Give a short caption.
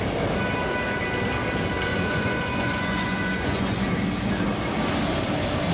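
Lisbon yellow Remodelado tram rolling past close by, its steel wheels running on street-embedded rails with a steady rumble amid street traffic.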